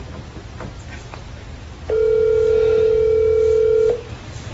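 Telephone ringback tone from a mobile phone on speakerphone: one steady ring about two seconds long, starting about two seconds in, while the outgoing call waits to be answered.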